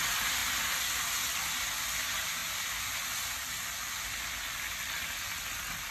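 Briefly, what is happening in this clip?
Minced garlic frying softly in a pan, with a few sharp clinks and scrapes of a metal spatula against the pan.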